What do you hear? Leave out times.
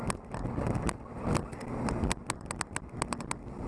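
Jet boat running at speed, heard as an uneven noise of wind and water rush, with many sharp ticks from spray drops hitting the microphone.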